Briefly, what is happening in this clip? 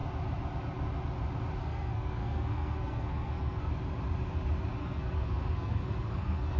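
Passing cargo ship's engine giving a steady low rumble.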